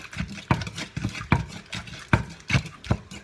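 Wooden pestle pounding som tam ingredients in a clay mortar, knocking about three times a second. The pounding stops near the end.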